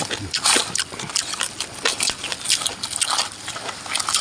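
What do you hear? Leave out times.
Charred, crisp leaf wrapping of a fire-roasted packet being picked apart and crumbled by hand: irregular dry crackling and crunching, a few sharp snaps louder than the rest.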